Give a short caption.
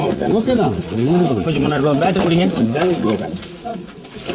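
A man's voice talking steadily in low tones.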